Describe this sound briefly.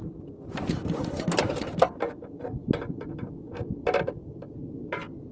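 Recoil pull starter on a Honda GX big-block engine being pulled several times, cranking the engine over without it firing, with sharp clicks between pulls. The spark plug is out of the cylinder and held against the engine for a spark test, and the ignition gives no spark.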